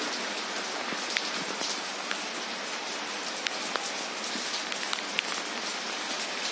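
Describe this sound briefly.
Steady rain falling on a flooded paved yard and its puddles: an even hiss with scattered sharp ticks of single drops.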